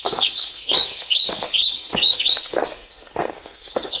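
Songbirds chirping in quick runs of falling notes, over footsteps on a grass path at an even walking pace, about one step every half second or so.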